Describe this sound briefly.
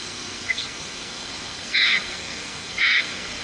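Loggerhead shrike calling.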